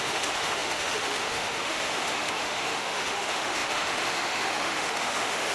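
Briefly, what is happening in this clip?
Steady rain, an even hiss of drops falling on leaves and ground, with water streaming off a roof edge. A faint low rumble comes and goes a few times underneath.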